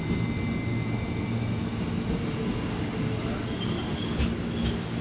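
Commuter train running on the rails with a steady low rumble. About three and a half seconds in, a high-pitched wheel squeal sets in and holds, with two sharp knocks just after it begins.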